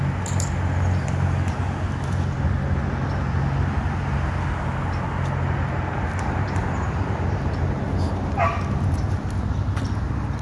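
A dog gives one short, high, wavering whine about eight seconds in, over a steady low mechanical hum.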